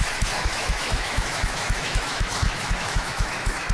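Audience applauding, many hands clapping together steadily.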